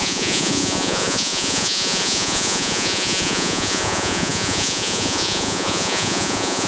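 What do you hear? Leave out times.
Shower water running steadily, pouring over a person and splashing onto the tiled floor of a small bathroom.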